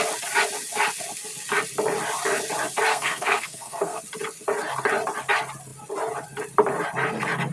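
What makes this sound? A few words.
frying food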